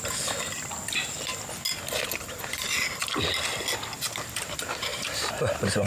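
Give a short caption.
Spoons clinking and scraping against soup bowls as people eat, in scattered sharp clicks.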